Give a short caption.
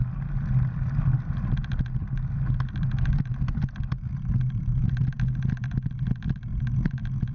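Mountain bike riding a dirt trail, heard through a bike-borne action camera: a loud, steady low rumble of wind and vibration on the microphone, with constant rattling and clicks from the bike over the rough ground.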